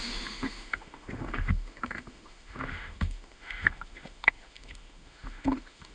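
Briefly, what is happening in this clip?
Scuba regulator heard underwater.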